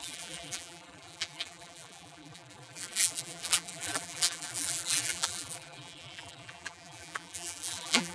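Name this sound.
hand tool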